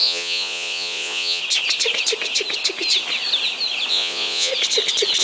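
A large flock of baby chicks peeping all at once: a dense, continuous chorus of many overlapping short, falling chirps.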